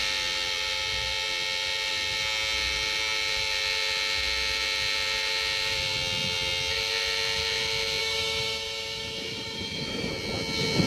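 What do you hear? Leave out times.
A steady hum of several fixed tones.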